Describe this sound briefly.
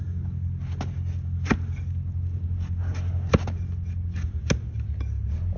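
A broad hoof-trimming blade cutting and paring a donkey's hoof horn on a wooden stand.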